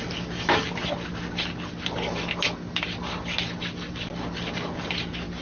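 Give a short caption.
Small hand tools clicking and scraping against a laptop hard drive's metal mounting bracket as it is worked back into shape, in scattered light ticks and rubs.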